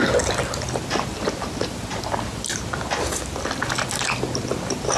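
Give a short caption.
Close-miked eating sounds, faint: a person chewing and slurping instant noodles, with many short wet mouth smacks and clicks.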